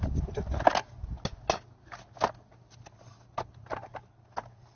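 A car radiator being worked into place by hand in its radiator support. About the first second is rough handling noise, then about ten irregular sharp clicks and light knocks of plastic and metal parts knocking together.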